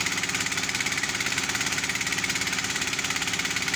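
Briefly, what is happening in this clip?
Engines of a portable borehole drilling rig and its drilling-water pump running steadily while the bit drills.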